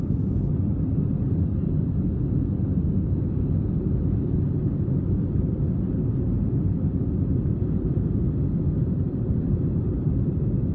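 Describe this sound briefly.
Steady low roar of an Airbus A320's engines and rushing air, heard from inside the passenger cabin in flight.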